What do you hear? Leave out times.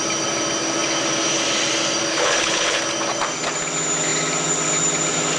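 A carton folder-gluer running.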